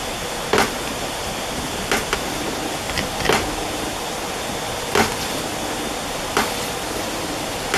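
A small hand tool doing fine detail work on a piece of tooled leather, with about eight short, sharp clicks at uneven intervals against a quiet background hiss.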